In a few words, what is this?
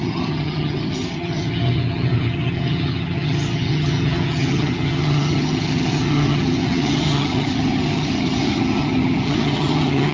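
garage door opener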